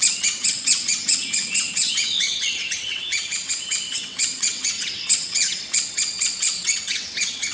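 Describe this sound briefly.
Great spotted woodpecker nestlings begging from the nest hole.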